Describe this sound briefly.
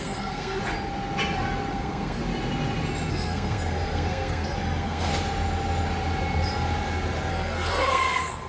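Workshop machinery running steadily with a low hum and a high whine, with scattered light metallic clinks and taps as engine valves are handled.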